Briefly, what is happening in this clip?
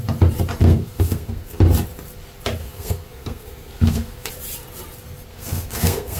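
Hands rolling a piece of yeast dough back and forth under flat palms on a smooth work surface, shaping it into a long rope: irregular rubbing and soft thumps of palms and dough against the board.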